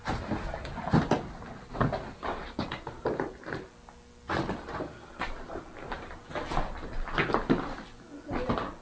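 Footsteps crunching and knocking over broken plaster and wood debris on a floor. An irregular run of steps, with a short lull about four seconds in.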